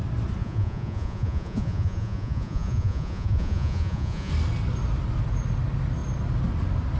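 Steady street traffic, with motorbike and car engines passing on the road. One pass swells louder for a moment about halfway through.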